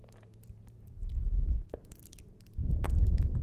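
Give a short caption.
Close-miked wet mouth sounds: lip smacks and quick sticky clicks from lip-glossed lips, scattered throughout. Several deep, muffled low rumbles come up against the microphone.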